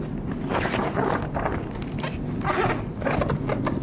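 A dull thump at the start, then the pages of a large hardcover art book rustling in a series of short swishes as they are turned.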